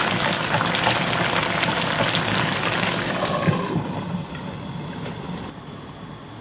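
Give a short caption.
Spicy mackerel and radish braise bubbling and sizzling hard in a frying pan, its sauce reduced and nearly done, while sauce is spooned over the fish.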